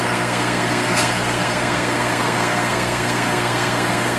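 Aquarium pump running with a steady hum, its outflow churning the tank's water, with one light click about a second in.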